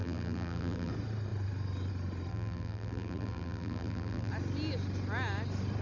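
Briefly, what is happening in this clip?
Four-wheeler (ATV) engine running steadily while riding.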